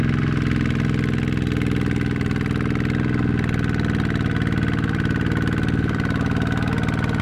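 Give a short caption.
Single-cylinder diesel engine of a walk-behind two-wheel tractor running steadily under load, a fast, even chugging, as it hauls a loaded trailer through mud.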